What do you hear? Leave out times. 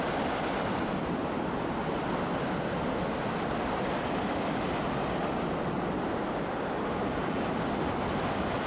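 Ocean surf washing onto the beach: a steady rush of breaking waves that swells a little louder now and then.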